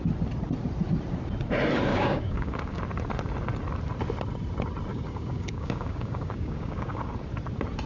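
Scattered light clicks and taps: peeled chestnuts being handled, then a spoon stirring a steaming pot over a campfire. A short rush of noise comes about two seconds in.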